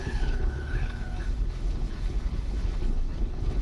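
Car driving on a gravel road, heard from inside the cabin: a continuous, uneven low rumble of engine and tyres on loose stones, with wind buffeting the microphone.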